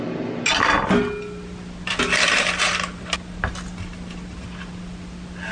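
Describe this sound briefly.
Kitchen utensil clinks and taps: a metal spoon knocking against a ceramic bowl, and chopsticks tapping a glass bowl while mixing sliced onion.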